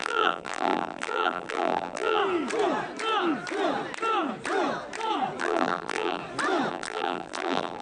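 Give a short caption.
A large crowd of mikoshi bearers shouting a rhythmic carrying chant in unison while shouldering a portable shrine, many voices on a quick, steady beat.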